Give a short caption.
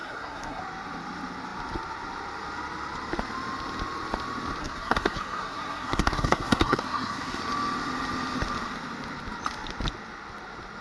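Onboard sound of a rental go-kart lapping a track. Its motor note rises and falls in pitch as it speeds up and slows for the corners.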